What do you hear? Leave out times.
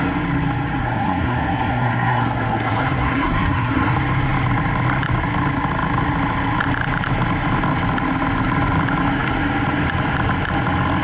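BMW F800GS parallel-twin engine running steadily under way, heard close up on the moving bike, with wind and tyre noise under it.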